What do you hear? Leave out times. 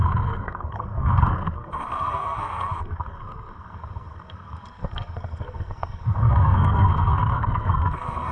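Scuba diver breathing through a regulator underwater.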